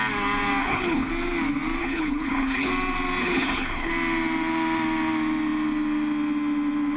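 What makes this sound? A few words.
motorcycle engine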